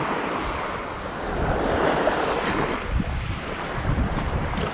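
Small waves washing up on a sandy shore, one wash swelling and easing off in the first half, with wind rumbling on the microphone.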